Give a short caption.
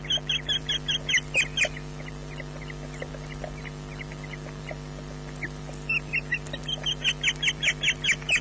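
Osprey fish-calling, the female's begging call to her mate for food.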